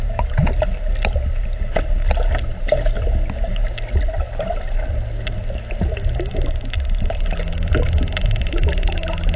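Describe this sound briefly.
Underwater sound picked up by a submerged camera.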